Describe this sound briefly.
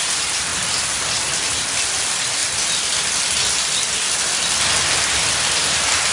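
Steady rain falling on a yard of concrete and puddles.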